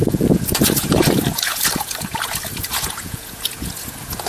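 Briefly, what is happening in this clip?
Hands splashing and sloshing in shallow muddy paddy water while groping for fish.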